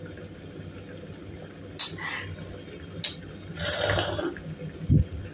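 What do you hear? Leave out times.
Small sounds of someone drinking thick blended juice from a glass: two sharp clicks.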